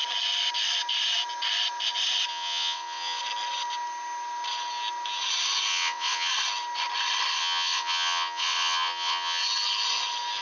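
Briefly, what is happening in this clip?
A carbide-tipped turning tool cutting into the inside of a spinning wooden bowl on a lathe as it is hollowed out: a rough scraping hiss with many small knocks and a steady whine.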